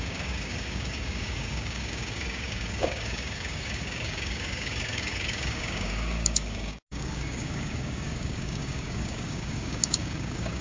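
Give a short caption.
Steady engine rumble and road noise from a vehicle driving through city traffic, heard from on board.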